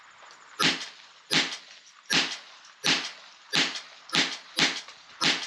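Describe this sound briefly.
.22-calibre rifle firing about nineteen shots, one at a time.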